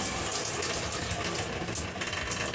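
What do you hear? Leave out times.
Water spraying from an LED shower head and splashing in a fiberglass shower stall.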